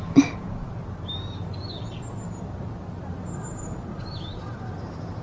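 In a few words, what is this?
bird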